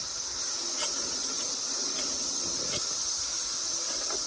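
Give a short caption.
Steady high-pitched buzzing chorus of many cicadas, heard over the low rumble of a slow-moving car on the road.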